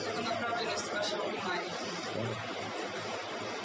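Indistinct speech and chatter from people in a room over a steady low hum.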